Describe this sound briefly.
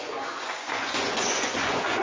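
Kickboxing sparring: gloved punches and kicks landing, with feet moving on the ring mat, in a large echoing hall.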